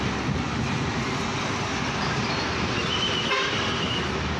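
Street traffic: a heavy box truck and motorcycles passing on a road, a steady traffic noise, with a brief thin high tone about three seconds in.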